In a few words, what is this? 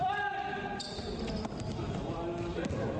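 basketball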